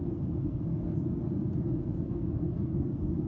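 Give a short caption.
Steady cabin noise inside a Boeing 737-800 in flight: an even, deep roar of its CFM56-7B engines and the airflow over the fuselage, with no change throughout.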